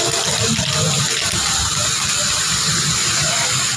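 Chopped vegetables tipped from a plastic basket into a pot of boiling broth, with a few light knocks and splashes in the first second and a half, then a steady hiss from the pot.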